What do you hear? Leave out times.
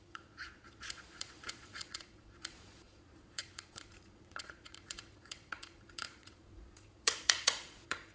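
Spatula scraping pressed eyeshadow out of the pans of an eyeshadow palette in short, quick scratchy strokes.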